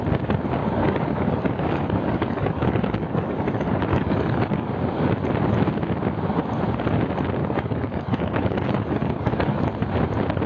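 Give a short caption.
Train running at speed, heard from alongside the carriage: a steady rumble from the train on the track, with wind buffeting the microphone.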